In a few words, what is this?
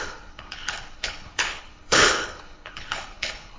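air rifle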